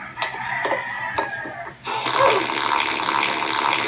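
A group of people laughing, growing into loud, dense noise about two seconds in.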